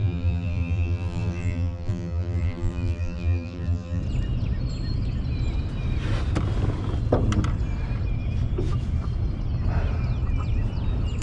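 Birds calling repeatedly over a steady low rumble, with a few sharp clicks and a short falling sound about six and a half to seven and a half seconds in.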